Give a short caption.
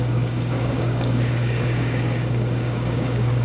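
A corgi puppy licking peanut butter from its mouth with faint wet smacks, over a low steady hum.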